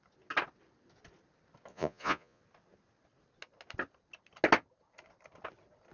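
Handling noises of wiring an extension socket board: several sharp, irregular clicks and scrapes of wire and tools against the plastic board and its metal screw terminals as the yellow earth wire is fitted.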